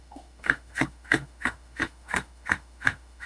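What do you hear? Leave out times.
Playing cards being counted off a deck one at a time, each one tapped down onto the table.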